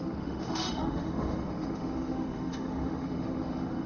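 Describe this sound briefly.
Tram running along its track, heard from inside the car.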